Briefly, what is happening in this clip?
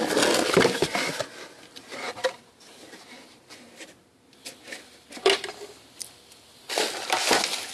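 Cardboard box and bubble-wrap packaging being handled, with rustling and sharp clicks and knocks.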